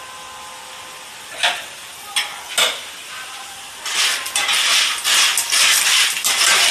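A few sharp metal clicks against a wok about one and a half to two and a half seconds in, then a metal slotted spatula stirring popcorn kernels in hot oil, the kernels scraping round the pan in repeated strokes, growing louder from about halfway.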